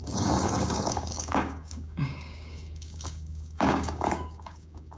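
Small metal costume-jewelry pieces (earrings, rings, pins, chains) rattling and clinking as a hand sifts through a pile of them on a table. A stretch of rustling is followed by a sharp click about one and a half seconds in, and a louder clack with a few lighter clicks near four seconds.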